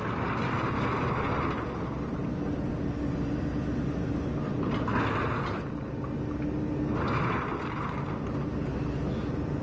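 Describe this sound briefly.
Takeuchi excavator's diesel engine running steadily with a held hum, heard from the operator's seat as the boom and bucket are worked.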